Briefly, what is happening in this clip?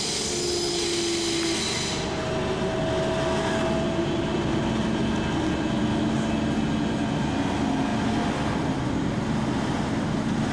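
MTR K-Train electric multiple unit running in a tunnel: a steady rumble of wheels on rail.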